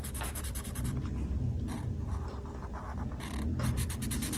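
Pen scratching on a paper savings tracker card in runs of quick back-and-forth strokes with short pauses, over a low background rumble.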